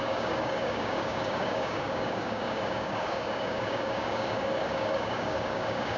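Container freight train rolling slowly past, its wagons' wheels running on the rails, with a steady whine under the rolling noise.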